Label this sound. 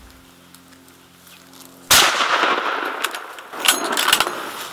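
rifle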